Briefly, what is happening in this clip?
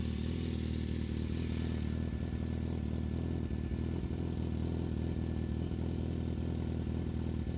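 2018 Suzuki GSX-S1000's inline-four idling steadily through a full-system Hindle exhaust with a megaphone muffler.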